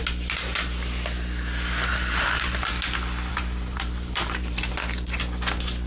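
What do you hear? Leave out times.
Glow-in-the-dark heat transfer vinyl being weeded by hand: the excess vinyl peeled away from its clear plastic carrier sheet, with irregular crinkling and crackling of the film.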